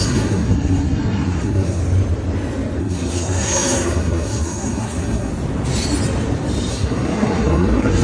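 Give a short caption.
BNSF double-stack intermodal freight train passing close by: container-laden well cars rolling over the rails with a steady, loud rolling noise. Brief high-pitched wheel squeals come and go.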